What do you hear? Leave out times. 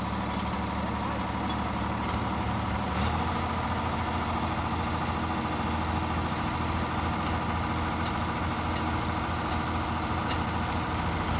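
Diesel engines of two Sonalika tractors running, the engine note shifting a few times as the hydraulic tipping trolleys are raised to dump their loads.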